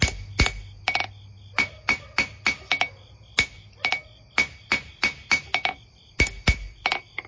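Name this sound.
hammer on anvil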